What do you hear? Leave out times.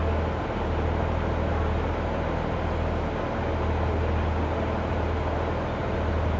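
Class 142 Pacer diesel railbus running along the line, a steady low drone with a few light clicks.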